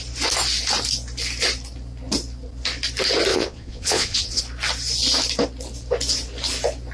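Rustling, scuffing and light knocks of clothing and other items being handled and moved about, in an irregular string of short bursts.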